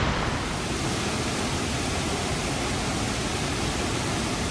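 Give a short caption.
Whitewater of the Wenatchee River, running high with spring run-off, rushing over rocks.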